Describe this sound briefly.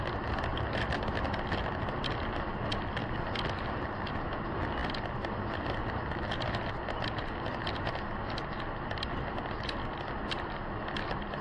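Steady rushing road noise of a car driving at highway speed, recorded by its dashcam inside the cabin, with many irregular sharp crackling clicks.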